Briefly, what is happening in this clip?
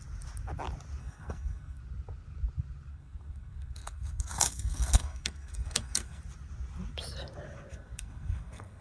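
Dry leaves and twigs crackling and rustling as a small dog roots and sniffs through them.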